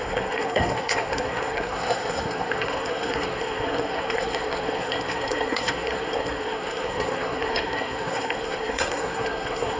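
Pot of dumpling soup boiling steadily, with a few sharp clinks of a metal utensil against the pot, the loudest about a second in and near the end.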